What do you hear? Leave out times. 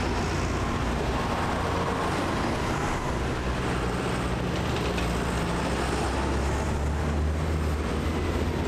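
A line of diesel farm tractors driving past one after another, several engines running at once with their pitches shifting as they go by, over steady tyre noise on a wet road.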